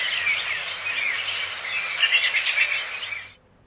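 Birds chirping over a steady outdoor hiss, with many quick, high chirps, cutting off shortly before the end.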